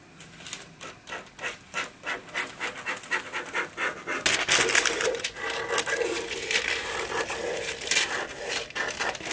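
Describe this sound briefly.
Pattern drafting on paper: a wooden ruler scraped over the paper and set down with a few sharp taps.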